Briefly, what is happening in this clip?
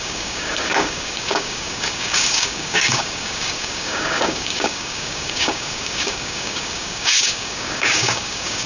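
Pages of a scrapbooking paper pad being turned by hand.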